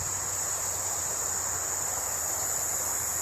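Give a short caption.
Summer insects singing in one steady, unbroken high-pitched drone, with a single faint low thump late on.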